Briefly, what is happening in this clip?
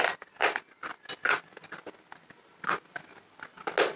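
Close-miked crunching and chewing of hand-made khadiya chalk: a long string of sharp, dry crunches, with denser stretches of grinding chews a few times.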